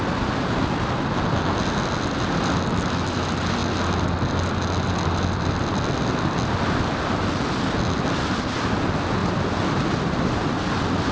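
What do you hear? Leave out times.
Hype Edge 540 RC aerobatic plane in flight, heard from its onboard camera: a steady rush of wind over the microphone.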